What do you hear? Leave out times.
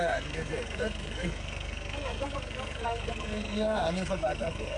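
Steady mechanical hum like an idling engine, under people's voices that come at intervals.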